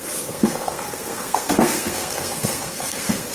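A baby monkey's few short, soft calls, the loudest about one and a half seconds in, with light rustling of pillows and bedding.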